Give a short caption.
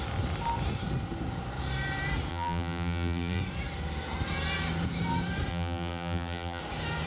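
Radio-controlled cars racing on an asphalt track, their motors whining in repeated rising and falling sweeps as they speed up and slow down through the corners. A few short high beeps sound over it.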